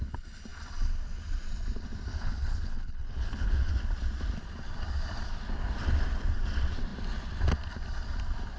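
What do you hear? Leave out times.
Heavy wind rumble buffeting the microphone over the rushing hiss of a snowboard sliding on snow.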